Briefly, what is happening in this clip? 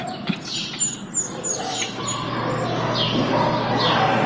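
Small birds chirping repeatedly in short falling notes.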